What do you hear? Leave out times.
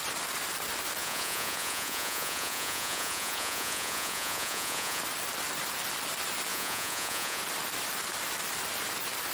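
Steady rain falling on a surface: an even hiss with faint scattered drop ticks.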